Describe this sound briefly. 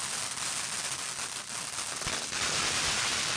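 Cutting Edge Fireworks ground fountain spraying sparks: a continuous hissing spray thick with rapid crackles.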